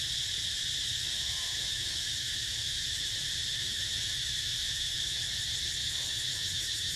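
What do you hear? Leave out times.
Steady, unbroken chorus of insects: a high-pitched drone in several layered bands, with a few faint short chirps on top.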